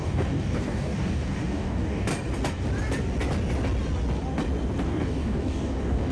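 Jacobite steam train's carriage running along the line, heard from aboard at the window: a loud, steady rumble of wheels on rail, with scattered clicks and knocks over the rail joints.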